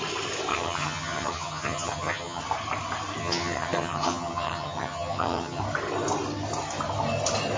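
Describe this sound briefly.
Maida-dough flower snacks deep-frying in hot oil in a steel kadai: a faint, steady sizzle with small pops and crackles, slowly growing a little louder.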